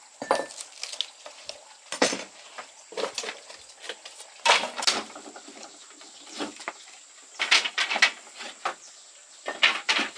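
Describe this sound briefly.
A series of sharp clinks and knocks of hard objects struck together, irregularly spaced, often a few in quick succession.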